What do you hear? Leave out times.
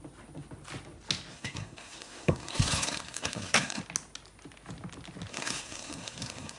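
Scattered clicks and knocks of wooden legs and small plastic fittings being handled and fitted together while a baby changing table is assembled.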